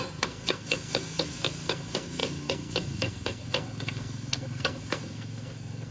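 Metal wok spatula scraping and clanking against a steel wok while stir-frying noodles, at a quick even pace of about four strokes a second, slowing and stopping about four and a half seconds in. Underneath is the steady rush of the high-flame gas wok burner.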